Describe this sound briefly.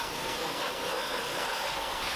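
Pressure washer running steadily, its wand spraying a hissing jet of water onto a stripped-down metal ATV frame to clean it.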